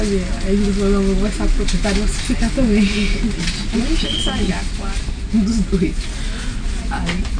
Brussels, North Station, train conversation